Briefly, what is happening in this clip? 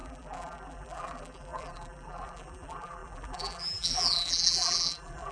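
Birds calling.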